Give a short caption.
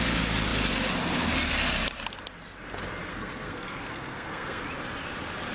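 Cars running on a wet road: a steady low engine hum.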